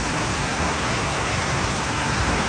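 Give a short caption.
Shiraito Falls, a wide curtain of many thin waterfalls, giving a steady rush of falling water.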